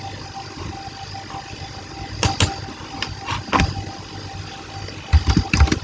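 Computer keyboard keystrokes over faint room hiss: two quick clicks about two and a half seconds in, a single one near four seconds, and a short run of typing near the end.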